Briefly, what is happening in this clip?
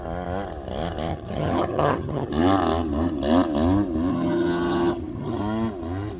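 GP76 two-stroke gas engine of a large RC aerobatic plane spinning a 24x9 propeller.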